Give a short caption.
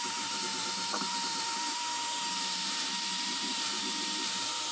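Power drill spinning a wire wheel brush against a steel ball peen hammer head, scrubbing off surface rust: a steady hiss of wire bristles over a constant motor whine.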